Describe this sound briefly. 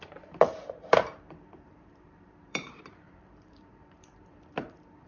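A spoon tapping, clinking and scraping against a bowl as Greek yogurt is scooped onto sliced bananas and stirred in, in scattered strokes with pauses between.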